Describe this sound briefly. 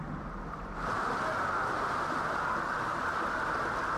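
Rushing water of a river and waterfall in a narrow rock canyon, a steady loud hiss.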